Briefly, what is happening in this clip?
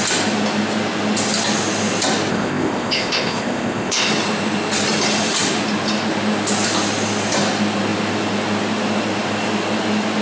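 Automatic in-line carton sleeve-wrapping machine running.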